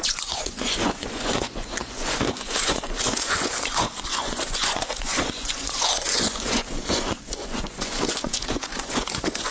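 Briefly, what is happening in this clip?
Close-miked crunching and chewing of freezer-frost ice in the mouth: a dense, unbroken run of crisp crunches.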